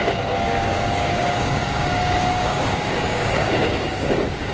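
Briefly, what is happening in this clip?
Keikyu 1500 series commuter train heard from inside a passenger car while running between stations: a loud, steady rumble of wheels on rail, with a faint steady whine from the Mitsubishi IGBT-VVVF inverter drive.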